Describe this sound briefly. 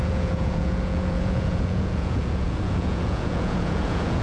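Kawasaki Z650's parallel-twin engine running at a steady pitch while riding, under heavy wind rush on the microphone.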